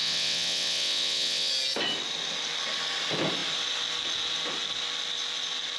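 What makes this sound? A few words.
power tool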